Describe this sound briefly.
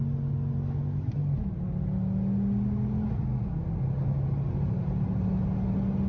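Straight-piped Ford Focus ST's turbocharged five-cylinder engine and exhaust heard from inside the cabin on the move.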